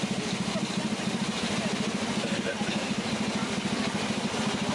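A 7¼ inch gauge miniature steam train running, heard from a passenger carriage just behind the locomotive: a fast, even beat of about ten pulses a second.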